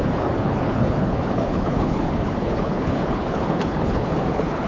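Steady rush of sea surf on the shore, with wind buffeting the microphone.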